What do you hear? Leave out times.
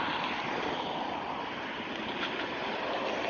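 Ryanair Boeing 737-800's twin turbofan engines at takeoff power, growing louder as the jet rolls and climbs away, its roar sweeping down in pitch as it passes.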